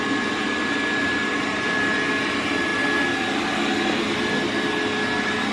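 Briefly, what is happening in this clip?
Xiaomi S10+ robot vacuum running as it cleans a laminate floor: a steady motor and suction-fan hum with a thin, steady high whine.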